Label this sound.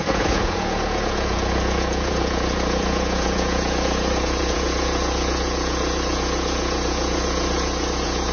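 car engine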